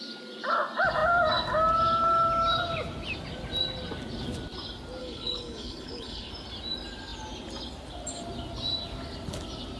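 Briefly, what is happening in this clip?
Farmyard animal calls.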